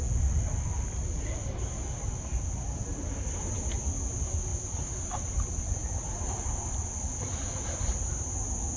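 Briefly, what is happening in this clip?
Steady high-pitched insect trill.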